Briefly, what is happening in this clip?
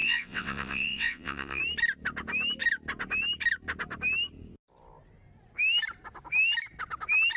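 Grey francolin calling.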